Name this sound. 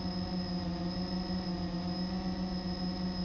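drone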